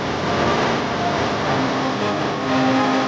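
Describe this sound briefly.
Cars and SUVs in a slow street procession: steady engine and road noise.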